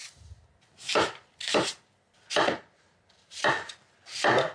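Kitchen knife slicing apples on a wooden cutting board: five separate cuts, each ending in a knock of the blade on the board.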